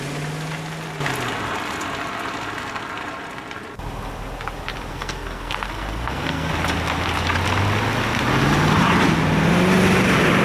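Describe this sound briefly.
BMW E38 740i's 4.4-litre M62TU V8 started from cold and running, in several cut-together shots.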